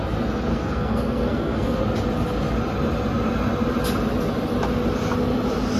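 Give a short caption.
Steady indoor machine hum with a low held tone, like ventilation or air-conditioning room tone, with a few faint clicks.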